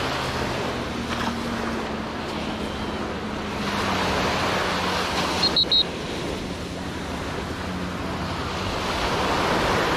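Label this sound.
ocean waves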